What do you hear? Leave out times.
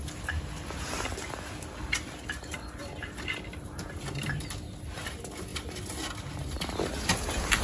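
Feral pigeons pecking at food, heard as quiet scattered taps and clicks, with faint pigeon cooing.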